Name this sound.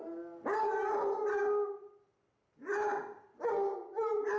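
dog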